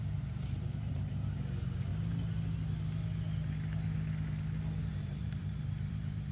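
Rock buggy's engine running steadily at low revs. The revs step up slightly about two seconds in, then hold.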